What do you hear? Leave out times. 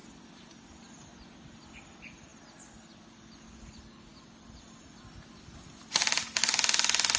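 Bursts of full-auto BB gun fire, each a rapid run of shots.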